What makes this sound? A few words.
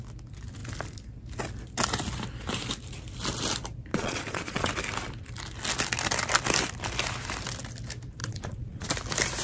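food wrapper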